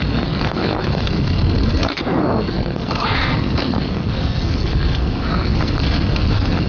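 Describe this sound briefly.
Mountain bike riding fast down a dirt forest trail: a steady rumble of wind on the microphone and tyres rolling over dirt, with a few knocks and rattles from the bike over bumps.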